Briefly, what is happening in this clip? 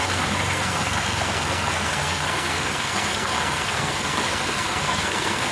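Water running over rocks into a small ditch pool: a steady trickling rush.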